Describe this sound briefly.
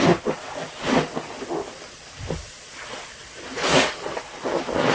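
Rubber-gloved hands squeezing and scooping thick soap suds in a plastic tub.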